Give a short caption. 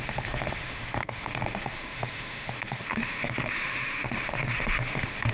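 Water rushing and spraying past a rider towed along by a cable-ski line.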